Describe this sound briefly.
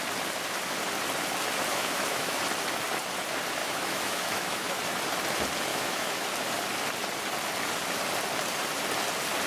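Heavy rain pouring down in a steady, dense hiss, a hard downpour.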